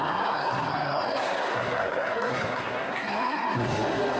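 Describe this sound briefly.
Volleyball game in a gymnasium: players' voices echoing around the hall, over repeated thuds of the ball being struck and bouncing on the wooden floor.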